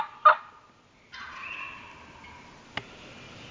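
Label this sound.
turkey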